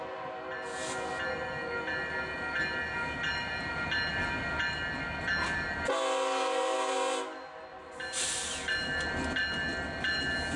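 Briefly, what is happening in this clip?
Norfolk Southern SD70ACE diesel locomotive sounding its air horn in the long, long, short, long grade-crossing pattern as it approaches.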